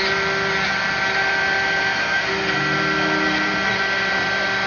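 CNC vertical milling machine cutting a metal block with an end mill: a steady machining noise with a high spindle whine, and a lower hum that swells and drops back every second or two.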